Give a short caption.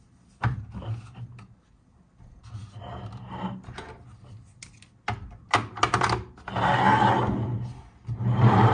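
Plastic Bluey's Big Bus toy handled on a tabletop: a few sharp clicks and knocks as pieces and figures are set in place.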